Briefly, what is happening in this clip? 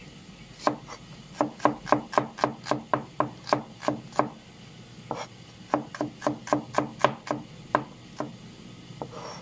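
Kitchen knife chopping a red onion on a plastic cutting board.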